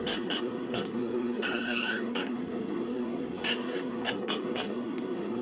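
Manx cat chirping and trilling at birds outside the window: a few quick chirps, a longer wavering call about one and a half seconds in, then more short chirps near the end, over a steady low hum.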